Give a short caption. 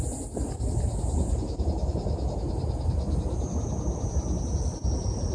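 A steady, high-pitched chorus of insects calling.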